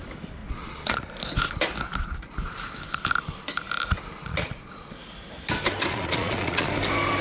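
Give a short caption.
Carousel slide projector's fan motor humming steadily.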